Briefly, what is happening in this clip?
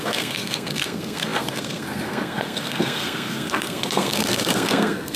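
Scattered clicks and crackling pops.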